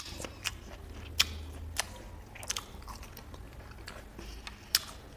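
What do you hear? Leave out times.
Close-miked wet chewing of juicy peeled orange segments, with frequent sharp mouth clicks and smacks.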